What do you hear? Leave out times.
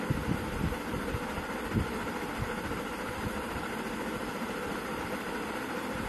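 Handling noise.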